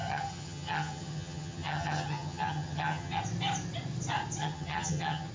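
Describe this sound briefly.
An animal barking repeatedly.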